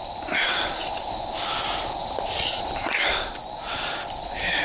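Crickets trilling in one continuous high tone, with a few short scrapes and one sharp click from a knife slicing boiled chicken on a wooden cutting board.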